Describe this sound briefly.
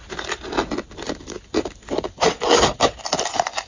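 Glossy slime being squeezed, stretched and pressed by hand, with crackling little pops and clicks.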